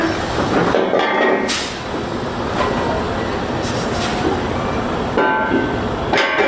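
Heavy-haul truck running as it moves a multi-axle lowboy trailer, a steady diesel noise. Sharp metal clanks with a brief ring come in a cluster about half a second in and twice more near the end.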